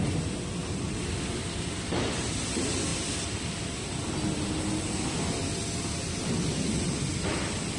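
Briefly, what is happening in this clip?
Factory production-line machinery: a steady hiss from an automated panel-handling line with an overhead gantry and roller conveyors, broken by a few sharp knocks and clanks.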